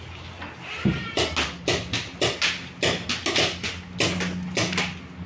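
Paintball markers firing: a quick run of sharp pops, about three to four a second, starting a little over half a second in.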